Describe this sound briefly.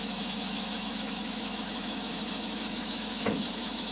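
Old dump truck's engine running steadily while its box is raised.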